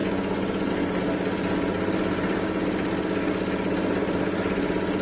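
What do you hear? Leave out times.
A motor running loudly and steadily with an unchanging engine-like tone.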